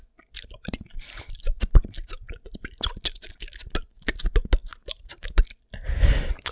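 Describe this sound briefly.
Fidget cube fiddled close to the microphone: rapid, irregular clicks from its buttons and switches.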